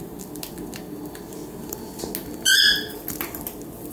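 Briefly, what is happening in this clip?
Cockatiel giving four short chirps spaced far apart.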